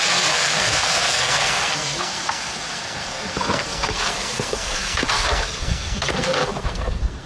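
Raw meat sizzling loudly in hot oil and onions in a metal pot, the hiss fading after about two seconds. A metal ladle then stirs, clinking and scraping against the pot several times.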